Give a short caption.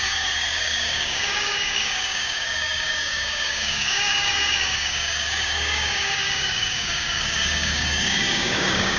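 High-pitched whine of small, fast-spinning electric motors, its pitch slowly wavering up and down, over a low hum.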